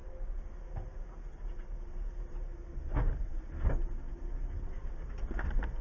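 2015 Jeep Wrangler Unlimited Rubicon's 3.6-litre V6 running at low revs as it crawls over a rutted trail, heard from inside the cabin as a steady low rumble. Knocks and clunks of the body and suspension jolting over the ruts break through it, the loudest about three and four seconds in and a quick cluster near the end.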